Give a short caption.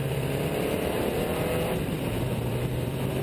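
Riley 12/4 Special's four-cylinder engine at racing speed.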